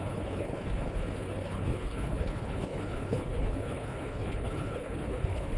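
Wind buffeting the microphone of a helmet-mounted action camera: a steady low rumble with scattered light ticks.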